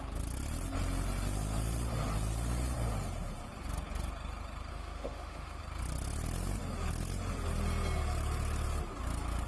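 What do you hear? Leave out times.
Mahindra Arjun Ultra-1 555 DI tractor's four-cylinder diesel engine revving up hard several times, with steadier running in between, as it strains with its rear wheels spinning in deep mud.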